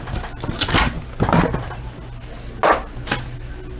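Foil-wrapped trading card packs being handled and set down on a mat: four short rustles and taps, the loudest about three seconds in.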